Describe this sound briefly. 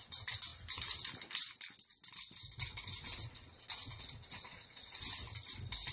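A freshly bathed small dog scampering around a carpeted room and playing with a ball: irregular soft thumps of running paws and movement, with many quick clicks and scrapes.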